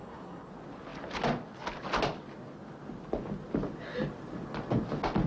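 A door being handled: two sharp knocks about a second and a half and one and a half seconds in, then a run of lighter knocks and clunks as people go out through it.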